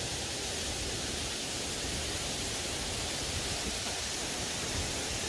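Steady, even rush of fast-flowing water.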